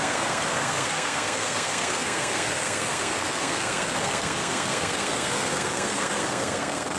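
A long string of firecrackers going off in a dense, unbroken crackle, cutting off near the end.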